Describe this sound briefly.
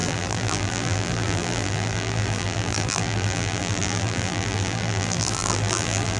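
Pinking shears snipping through the layered fabric of a sewn cloth pad's seam allowance: irregular short, crisp cuts.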